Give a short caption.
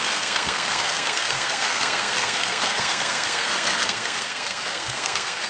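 Heavy rain pouring down, a steady dense hiss of drops.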